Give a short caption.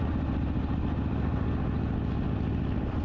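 Motorcycle engine running at a steady cruise while riding along, with even road and wind noise.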